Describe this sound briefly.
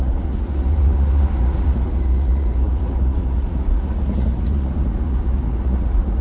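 Pickup truck driving, heard from inside the cab: a steady low rumble of engine and tyres on a dirt road, with the engine note rising and falling several times as the revs change.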